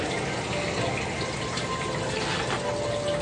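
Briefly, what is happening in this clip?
Hot frying oil sizzling steadily in a pot on a gas stove.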